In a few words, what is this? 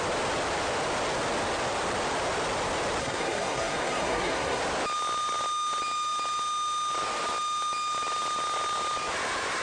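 radio receiver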